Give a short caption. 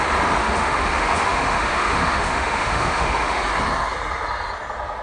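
TCDD HT80100-series (Siemens Velaro) high-speed electric train passing through at about 105 km/h.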